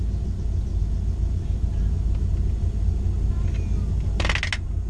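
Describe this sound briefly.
Nissan Skyline R34 GT-T's turbocharged straight-six idling steadily, a low rumble heard from inside the cabin.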